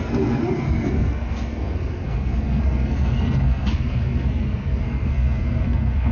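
Steady low rumble inside a moving double-decker passenger train: the wheels and running gear heard through the carriage, with a few faint clicks.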